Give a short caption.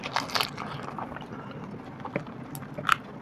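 Crisp, hollow pani puri shells crunching as they are bitten and chewed.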